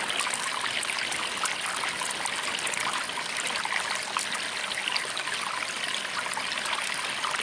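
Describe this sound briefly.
A river stream flowing and trickling steadily, with a campfire crackling in small, sharp pops and ticks scattered through it.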